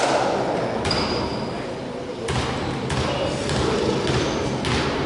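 A basketball bouncing a few times on a wooden gym floor, each bounce echoing in a large hall, over a murmur of players' and spectators' voices, with a short high squeak about half a second in.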